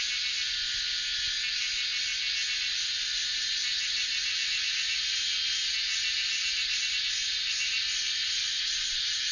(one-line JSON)
{"title": "華龍巷, 南投縣魚池鄉 - Faced with the forest", "date": "2016-06-08 08:06:00", "description": "Faced with the forest, Cicada sounds", "latitude": "23.93", "longitude": "120.89", "altitude": "754", "timezone": "Asia/Taipei"}